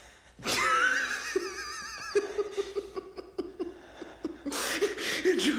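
A man laughing, starting about half a second in with a high, wavering cry and then going on in short pulses.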